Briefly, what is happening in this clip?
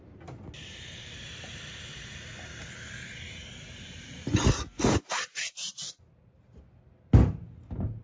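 Metal parts of a TH350 automatic transmission being handled and set down on a steel bench during teardown: irregular clanks and knocks throughout.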